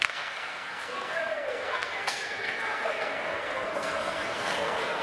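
Ice hockey rink sound in a large echoing arena: spectators' voices and calls carrying through the hall, with several sharp knocks of sticks and puck against the ice and boards.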